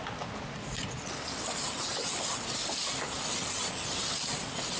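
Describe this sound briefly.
Hands in thin plastic gloves mixing grated, squeezed cassava with chopped chives and spice paste.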